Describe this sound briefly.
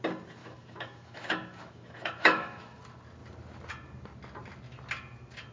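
A new oxygen sensor being screwed into the exhaust pipe and turned with a 22 mm wrench: irregular metal scrapes and clicks, with a few sharper knocks as the wrench is fitted and moved on the sensor, over a steady low hum.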